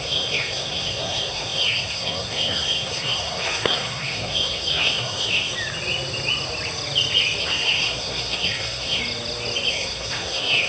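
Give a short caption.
Outdoor ambience: insects trilling steadily at a high pitch, with many short, falling bird chirps.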